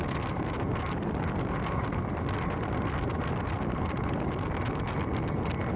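Loud, steady wind rushing over the microphone of a BMW R1250GS motorcycle riding at speed, with the bike's boxer-twin engine and road noise running underneath.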